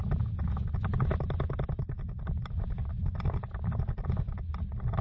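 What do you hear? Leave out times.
Car driving fast on a rocky dirt road, heard from inside the cabin: a steady low rumble of engine and tyres, with constant knocks and rattles as it jolts over stones and ruts.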